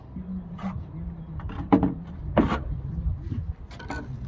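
A rubber mallet knocking on aerated concrete blocks, a few separate dull knocks, the loudest about two and a half seconds in.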